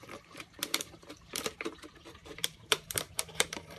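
Scissors cutting around the bottom of a thin plastic water bottle: a run of irregular sharp snips and crackles of the plastic, several a second.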